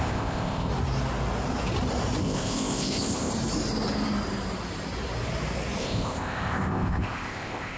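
Road traffic: a motor vehicle passing close by, with engine hum and tyre noise, that drops away abruptly about seven seconds in.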